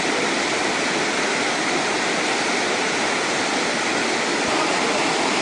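Kumbakarai Falls pouring down at close range: a loud, steady rush of water crashing onto the rock and the bathers beneath it.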